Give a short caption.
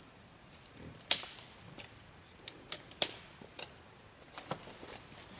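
Wood fire crackling.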